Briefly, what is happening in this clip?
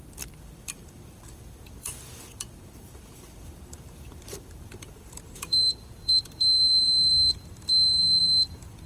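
Multimeter continuity beeper sounding as a probe sits on a voltage regulator's cleaned contact points: one steady high beep that comes on while the points make contact and stops when they break.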